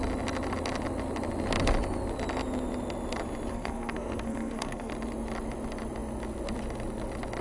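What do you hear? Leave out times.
Car driving slowly, heard from inside the cabin: a steady engine hum and tyre noise, with thumps and rattles as it jolts over bumps in the road.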